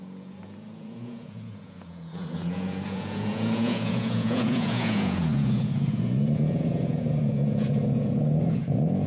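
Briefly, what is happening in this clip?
Toyota Celica ST185's turbocharged four-cylinder engine driven hard close by, its note rising and falling over and over as it revs up and down. A few brief high chirps are heard along the way.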